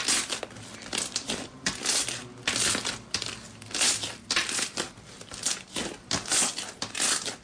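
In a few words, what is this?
slime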